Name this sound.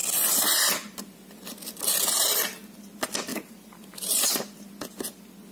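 knife cutting paper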